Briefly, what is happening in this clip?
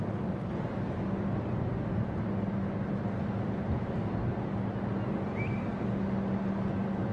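Red Funnel vehicle ferry Red Falcon's diesel engines humming steadily at a low pitch as she comes in to berth, with wind rushing across the microphone.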